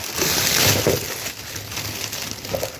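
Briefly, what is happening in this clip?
Metallic foil gift wrap crinkling and crackling as hands pull it off a shoebox, with several louder crackling surges along the way.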